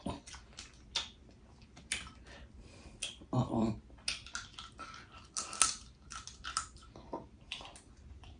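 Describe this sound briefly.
Close-miked eating sounds.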